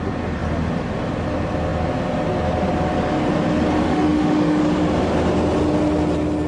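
Diesel engine of a double-drum asphalt roller running steadily as the roller drives by, getting louder as it comes near. It cuts off abruptly near the end.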